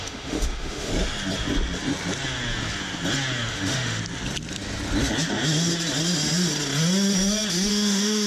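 Enduro dirt bike engines revving with the throttle rising and falling, the nearest a KTM enduro bike pulling up a dirt climb under load. It is loudest in repeated blips over the last few seconds, and its note drops away near the end.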